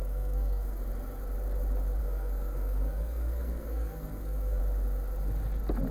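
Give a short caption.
A car's engine and road rumble heard from inside the cabin while driving, a steady deep rumble that swells and eases a little.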